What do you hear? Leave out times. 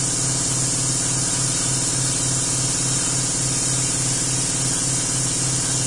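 Airbrush spraying paint onto a motorcycle wheel rim: a steady, unbroken airy hiss of compressed air, with a steady low hum underneath.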